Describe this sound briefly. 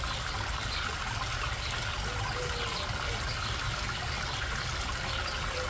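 Water trickling and splashing steadily down a rock waterfall into a garden pond.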